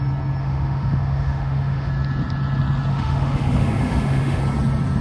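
Road vehicles at a railroad crossing: a steady low engine hum with cars driving past, one swelling and fading about three to four seconds in.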